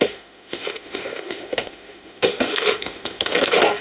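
A paintball player running between bunkers: footfalls on dirt and gear rattling, heard as irregular sharp knocks and scuffs that come thick and loudest in the last second and a half.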